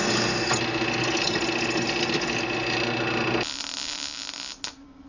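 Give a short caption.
Angle grinder grinding steel tubing, a loud steady hiss of disc on metal.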